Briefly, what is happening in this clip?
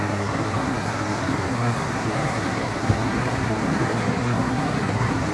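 Aquarium waterfall fountain and air-stone bubble wall running: steady splashing and bubbling of water over a constant low pump hum.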